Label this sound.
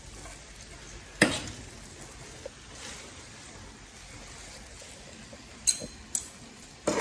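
fork on pan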